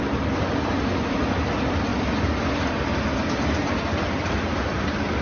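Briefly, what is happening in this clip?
Escalator running, heard from the moving steps: a steady, low mechanical noise from the steps and drive.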